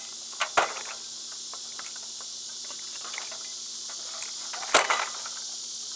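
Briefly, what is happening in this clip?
Metal parts of a ceiling fan clinking and rattling as they are handled and taken apart, with a few sharp knocks.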